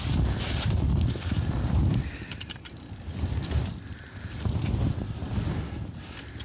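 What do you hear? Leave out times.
Handling noise from an angler kneeling in snow at an ice hole while landing a fish.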